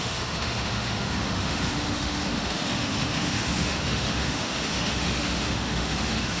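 Steady wind noise with a low, uneven rumble of wind buffeting the microphone.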